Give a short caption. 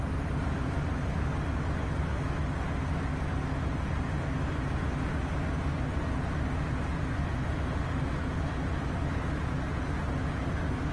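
Ship's diesel engine-room machinery running, a loud, steady drone with a low hum that does not change.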